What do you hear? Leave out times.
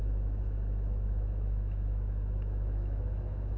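Steady low electrical hum with background hiss, the recording's noise floor.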